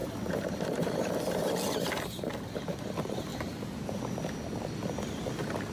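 Radio-controlled rock crawler climbing sandy rock: its sealed, modified tyres scrabble and crunch on sand and stone, with many scattered clicks as it grips and slips. Louder for a stretch about a half to two seconds in.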